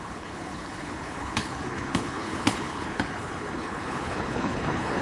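Four sharp knocks, evenly spaced about half a second apart, over a steady outdoor background noise that slowly grows louder.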